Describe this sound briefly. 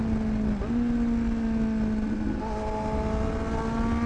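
Inline-four sport motorcycle engine heard from the rider's seat under way, with the revs climbing and dropping through gear changes.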